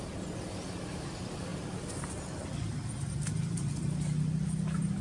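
Low, steady hum of a vehicle engine running, growing louder about three seconds in, with a few faint light clicks over it.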